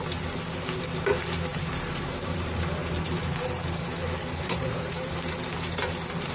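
Breadcrumb-coated paneer nuggets deep-frying in hot oil: a steady sizzle full of fine crackling. A few light clicks come through as a slotted metal skimmer turns the nuggets over.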